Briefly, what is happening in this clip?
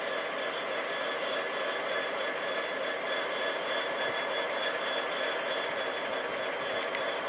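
Class 66 diesel-electric freight locomotive, its EMD two-stroke V12 engine running with a steady whine, hauling a long train of hopper wagons as it approaches over pointwork.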